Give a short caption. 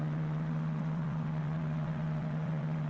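Powered parachute's engine and pusher propeller running steadily in flight, heard from the open cart with air rushing past.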